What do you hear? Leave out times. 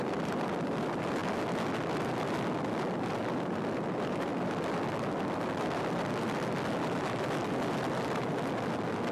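Loud, steady wind rush blowing across a microphone mounted outside a moving 4WD, with no change in level.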